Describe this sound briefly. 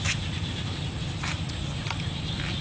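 Outdoor field ambience: a steady high-pitched buzz over a low rumble, broken by scattered, irregular sharp clicks.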